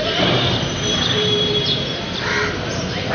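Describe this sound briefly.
Birds calling outdoors.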